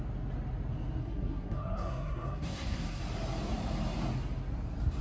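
Route bus idling with a steady diesel rumble; about two seconds in a short warning tone sounds, then a loud hiss of compressed air from the bus's pneumatic system lasts about two seconds and fades.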